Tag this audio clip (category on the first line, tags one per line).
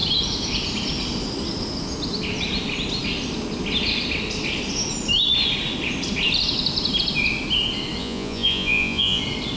Soundscapes > Nature
Dendrophone
field-recording
phenological-recording
weather-data